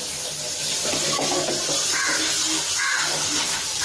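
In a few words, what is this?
stirring pot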